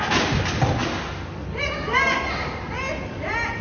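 Children's voices shouting a quick run of short, high-pitched cries that rise and fall, in a large, echoing hall. About half a second in there is a brief burst of noise.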